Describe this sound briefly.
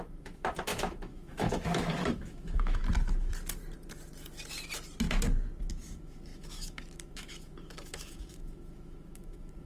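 A die-cutting machine running a plate sandwich through to cut paper flower and leaf shapes, with irregular clicks and knocks from the acrylic plates being handled.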